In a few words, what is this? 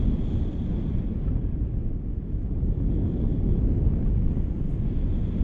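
wind noise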